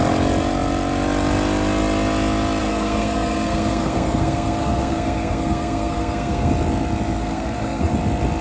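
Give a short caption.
Arctic Cat 650 V-twin ATV engine at full throttle under acceleration.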